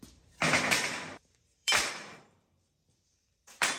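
Cut lengths of 2-inch square steel tubing set down on a steel-topped welding table: three ringing metal clanks, the first about half a second in and the last near the end.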